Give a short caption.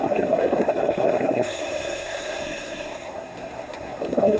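Scuba diver breathing underwater through a regulator: a short hissing inhale through the demand valve.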